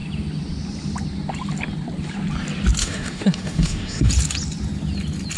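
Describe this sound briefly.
A hooked bass being lifted by hand from the water onto a fishing boat.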